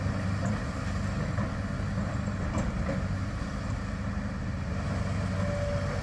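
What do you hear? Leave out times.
Demolition excavators' diesel engines running with a steady hum, with occasional knocks and crunches of rubble.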